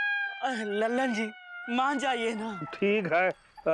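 A long, high-pitched held cry that slowly sinks in pitch, overlapped from about half a second in by bursts of rapid, wavering vocal exclamations, 'arey arey arey'.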